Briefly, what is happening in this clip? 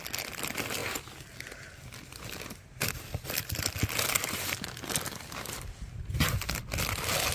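Plastic bags of lily bulbs crinkling and rustling as they are handled and lifted out of a cardboard box, with many small uneven crackles.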